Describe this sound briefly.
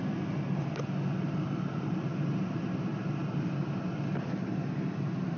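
Inside the cabin of a 2008 Ford Crown Victoria Police Interceptor: its 4.6-litre V8 idles while the air-conditioning blower runs, a steady hum and rush of air.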